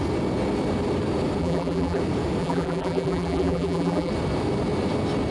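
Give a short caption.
Airbus A320 in flight, heard inside the cabin at a window seat over the engine: a steady, even jet-engine and airflow rumble with a faint high whine held at one pitch.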